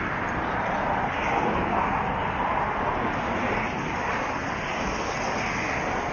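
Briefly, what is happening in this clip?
Road traffic.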